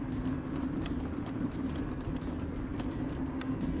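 Mobility scooter riding along a paved road: its motor hums at one steady pitch over a constant rumble of tyres and wind, with light clicks and rattles scattered through.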